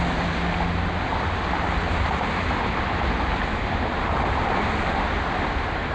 A100, Innsbrucker Platz
10.09.2008 16:05
on bridge over autobahn A100, rush hour, very violent noise